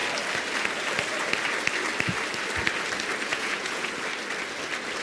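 Large audience applauding: a steady patter of many hands clapping that eases slightly near the end.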